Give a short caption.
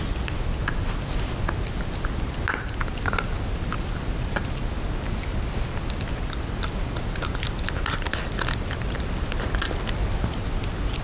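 Shiba Inu puppy chewing a crumbly treat, with irregular sharp crunches.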